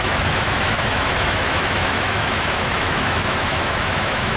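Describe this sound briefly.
Steady heavy rainfall, a constant even hiss of rain on surfaces.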